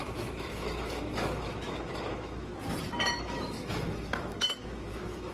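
Metal-on-metal clinks and knocks as a workpiece and tooling are handled on a metal lathe, over a steady workshop hum. One ringing clink comes about three seconds in, then two sharp knocks about a second later.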